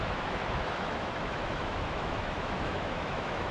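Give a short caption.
Steady hiss of falling rain.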